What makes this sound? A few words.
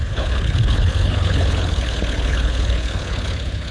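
tractor engine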